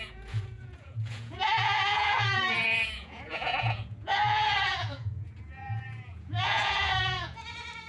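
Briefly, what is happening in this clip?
Goats bleating again and again: about a dozen loud, wavering calls with short pauses between them.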